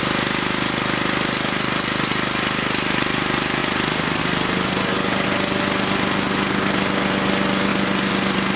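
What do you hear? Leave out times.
A quieter engine idles.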